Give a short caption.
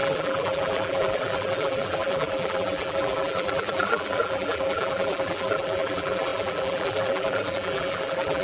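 Pistachio slicing machine running: a steady motor hum with a continuous scraping and rasping as the nuts are cut into thin slivers.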